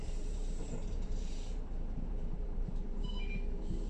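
Cabin ride noise of a MAN A22 single-deck bus on the move: steady low road and drivetrain rumble with a held steady hum, and a short high-pitched squeal about three seconds in.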